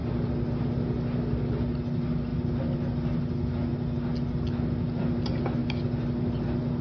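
Steady mechanical hum of a washing machine running through a wash. A few light clicks of cutlery on a bowl come in the second half.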